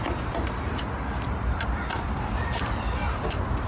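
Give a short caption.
Screwdriver working the mounting screws of a Briggs & Stratton carburetor into its fuel tank.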